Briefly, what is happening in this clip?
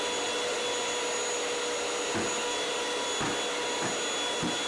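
Canister vacuum cleaner running steadily with a constant whine, with short knocks as the nozzle and hose bump across the carpet.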